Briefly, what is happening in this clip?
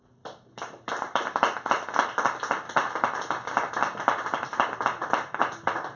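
Audience applauding.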